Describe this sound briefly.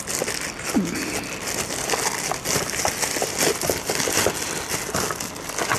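Tissue paper and plastic wrapping crinkling and rustling as hands unwrap packed cables, with scattered light clicks.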